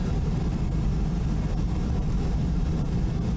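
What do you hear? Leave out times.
Cabin noise of a Boeing 717 taxiing, its Rolls-Royce BR715 turbofans running at low thrust: a steady loud rumble with a thin, high, even whine above it.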